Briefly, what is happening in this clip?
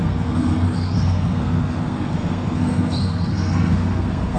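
Steady low hum under background noise.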